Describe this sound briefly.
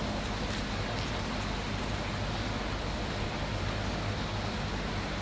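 Steady background hiss with a low hum underneath, even throughout, with no distinct events.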